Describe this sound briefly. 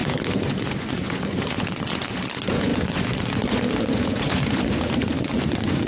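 Hard rain on a tent, heard from inside, with thunder rumbling several times.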